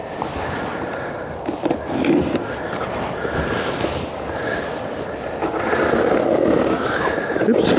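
Knife slitting packing tape along the seam of a cardboard box, with hands scraping and handling the cardboard: quiet scratching and rustling with a few small clicks, louder for a stretch near the end.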